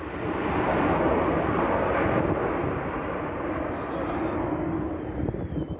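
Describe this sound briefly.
Military jet flying low overhead.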